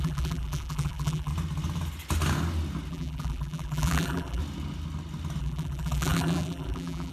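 Triumph parallel-twin motorcycle engine with a freshly rebuilt top end, idling steadily and revved briefly three times with the throttle. It runs smoothly and sounds really good.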